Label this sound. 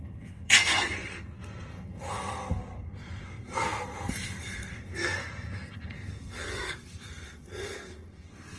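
breathing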